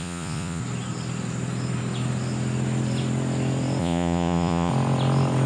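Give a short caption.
Woodland insects chirping over a steady high whine.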